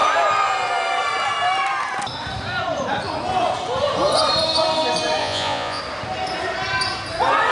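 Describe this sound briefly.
Youth basketball game in a gym: a basketball bouncing on the court floor and players' shoes moving, under indistinct voices of players and spectators calling out, with the hall's echo.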